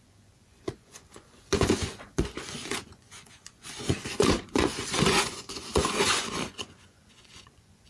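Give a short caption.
Cardboard box of a plastic model kit handled and turned over in the hands: scraping, rubbing and light knocks in three short bursts, with quiet between.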